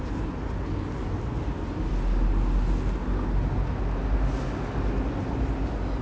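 A board duster rubbing across a whiteboard as it is wiped clean: a low, steady rubbing noise that grows louder in the middle.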